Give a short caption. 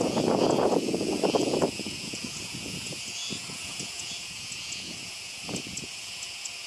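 A chorus of Kuroiwa tsukutsuku cicadas (Meimuna kuroiwae) calling loudly and steadily, a high shrill drone in several layers.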